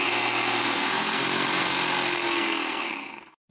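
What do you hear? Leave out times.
Airless paint sprayer's pump motor running steadily while stain is sprayed.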